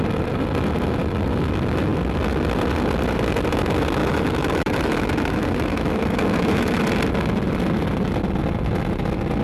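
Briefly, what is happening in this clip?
Ariane 5 rocket at lift-off, its Vulcain core engine and two solid rocket boosters roaring continuously with scattered crackle.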